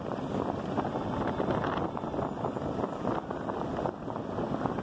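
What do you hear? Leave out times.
Riding noise from an electric bike on a gravel road: wind buffeting the on-board microphone and the tyres crunching and rattling over the loose surface, steady throughout.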